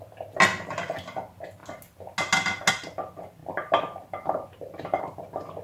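Irregular clinks, taps and scrapes of a wooden spoon and a china plate against a pan as braised beef slices are pushed off the plate into the sauce, the sharpest clinks about a second in and around two and a half seconds in.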